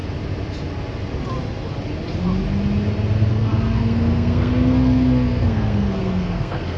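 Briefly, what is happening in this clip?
Alexander Dennis MMC bus heard from inside the passenger saloon as it drives.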